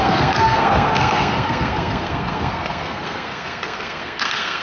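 Ice hockey play echoing around a large, near-empty rink: a wash of skate, stick and arena noise, loudest at the start and fading over the first three seconds, then one sharp clack about four and a half seconds in.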